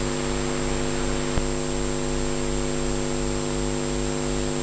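Steady electrical mains hum over a faint hiss, with a single click about one and a half seconds in.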